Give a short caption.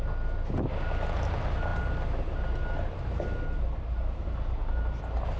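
Semi truck reversing: its backup alarm beeps over and over above the steady low rumble of the diesel engine.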